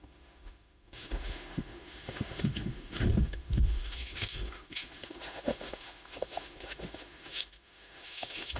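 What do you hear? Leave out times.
Handling noise from a camera being moved about and set in place on a truck's dashboard.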